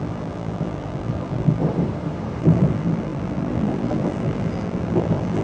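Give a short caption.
Passenger train running along the rails, heard from inside the carriage.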